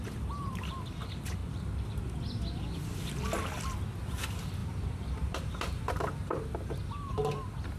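Water splashing and sloshing in an aluminium basin as washed lettuce is rinsed and the basin tipped out about three seconds in, followed by a quick run of sharp knocks and clinks from the metal basin.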